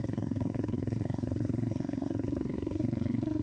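Quad bike (ATV) engine running at a steady speed while being ridden, with a fast, even beat.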